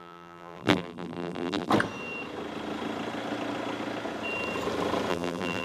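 Three sharp slams about a second apart, like the doors of a 2008 Citroen Jumper camper van being shut, then the van's running and road noise slowly building as it moves off, with three short high beeps.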